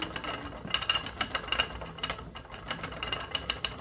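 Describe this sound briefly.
Wooden treadle spinning wheel running: a steady, fast mechanical clicking and rattling from the turning wheel and flyer, with a thin high squeak that repeats at a regular beat.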